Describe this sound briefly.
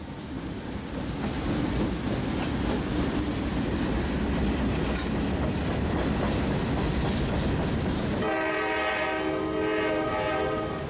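CSX freight train passing a grade crossing.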